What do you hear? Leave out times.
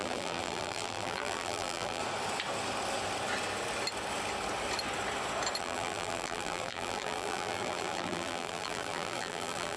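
Steady factory hall noise.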